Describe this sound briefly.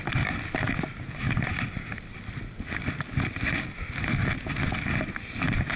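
Skis swishing through deep powder snow in a run of turns, an uneven rushing that swells and fades, with scattered sharp clicks and knocks.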